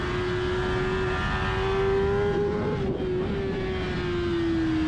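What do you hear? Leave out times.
Kawasaki ZX-10R's inline-four engine under hard acceleration and braking. Its pitch climbs and falls several times, with small steps at gear changes, under steady wind rush on the onboard microphone.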